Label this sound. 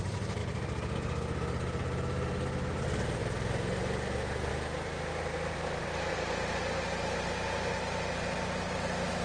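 standby generator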